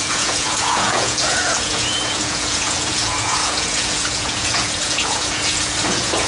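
Heavy rain falling on a wet paved road, an even patter and splash of drops on the surface and puddles.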